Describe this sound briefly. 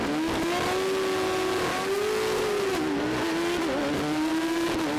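Racing motorcycle engine at high revs, heard from on the bike. Its pitch climbs and drops again and again as it is run up through the gears and throttled off and on for corners.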